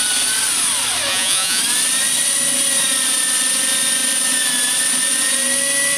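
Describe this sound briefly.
Corded electric drill with a large bit, a little over 7/16 inch, boring an angled hole into a wooden block.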